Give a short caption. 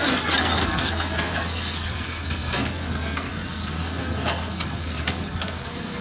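Volvo crawler excavator's diesel engine running steadily as the machine swings and lowers its boom and bucket.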